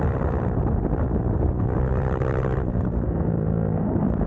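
Motorcycle engine running hard on the road, its pitch climbing with the revs and then dropping about three seconds in.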